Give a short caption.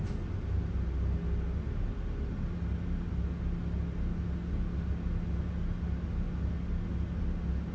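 Interior of an Alexander Dennis double-decker bus: a steady drone of the engine and the air-conditioning.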